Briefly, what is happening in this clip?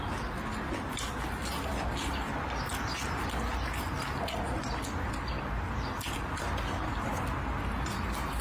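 Close-up eating sounds: chewing and small sharp clicks of wooden chopsticks against a ceramic plate.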